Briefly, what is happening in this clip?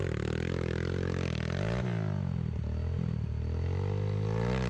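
Dirt-bike engines: a steady idle.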